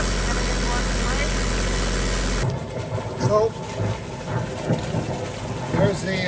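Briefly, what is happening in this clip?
12 kW Northern Lights diesel generator running steadily, heard close up beside its newly replaced raw water pump.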